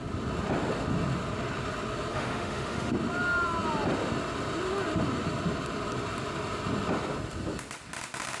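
A ground fountain firework spraying sparks with a steady hiss; about seven and a half seconds in it breaks into rapid crackling pops.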